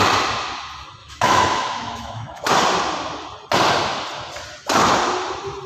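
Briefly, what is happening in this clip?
Badminton rackets striking a shuttlecock back and forth in a rally.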